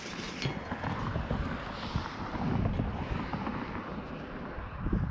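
Gloved hands handling a magnet-fishing rope over a bridge railing: uneven rubbing and knocking with a low rumble, and a louder knock about five seconds in.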